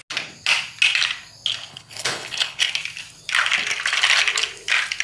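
Irregular bursts of rustling and crackling handling noise, starting sharply just after a quiet moment and coming in uneven, dense stretches.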